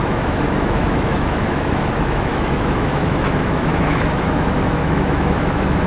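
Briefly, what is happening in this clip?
Steady low background noise like distant traffic, even throughout with no distinct events.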